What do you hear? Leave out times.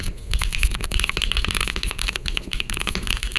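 Steady fast typing on a CIDOO QK61 mechanical keyboard with lubed and filmed CIDOO Pearl White switches, double-shot PBT keycaps, a polycarbonate plate and case foam: a dense run of key clacks broken by a few short pauses.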